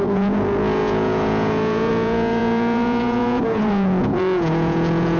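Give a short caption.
Tuned Alfa Romeo GT engine and exhaust pulling under load while driving, heard from inside the cabin. The engine note is steady and climbs slowly.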